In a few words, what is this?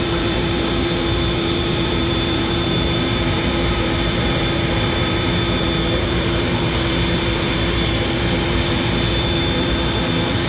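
pipe threader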